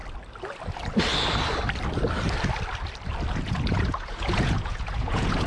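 Seawater sloshing and splashing as a person wades through shallow reef water, heard close up at the water line with a low rumble. It gets louder about half a second in.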